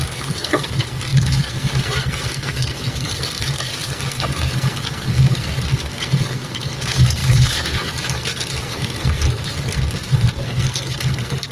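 Inside a car driving through a heavy rainstorm: a steady low engine and road rumble under the even hiss of heavy rain on the roof and windscreen.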